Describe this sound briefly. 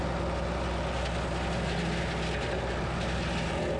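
County tractor's diesel engine running steadily under load while the Twose flail hedge trimmer cuts through the hedge, with scattered cracks from branches being chopped.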